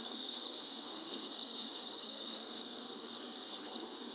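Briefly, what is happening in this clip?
Insects shrilling steadily at a high pitch.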